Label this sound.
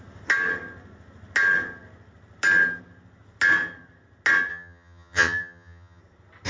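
angle grinder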